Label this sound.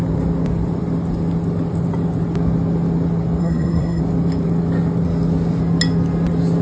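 spoon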